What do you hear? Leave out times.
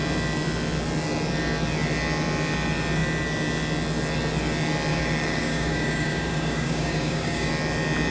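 Corded electric dog-grooming clippers running with a steady, even buzz as they clip a dog's coat.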